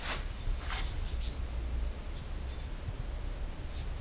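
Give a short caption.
Objects being handled on a cluttered workshop shelf.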